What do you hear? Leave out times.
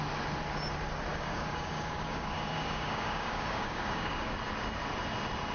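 Gulfstream G550 business jet's turbofan engines running at low power: a steady roar with a faint, thin, high whine.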